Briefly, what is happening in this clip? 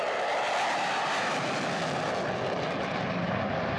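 Lockheed Martin F-35 Lightning II's single Pratt & Whitney F135 jet engine roaring on afterburner as the jet climbs steeply. A loud, steady jet roar.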